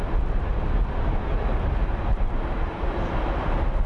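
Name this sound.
jet engine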